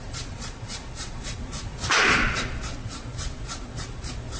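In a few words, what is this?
scrub brush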